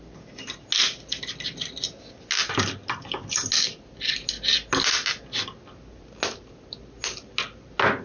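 Metal parts of a small DIY belt sander clinking and knocking as its DC motor is taken off the aluminium bracket by hand: an irregular run of sharp clicks and taps, the loudest about half a second in.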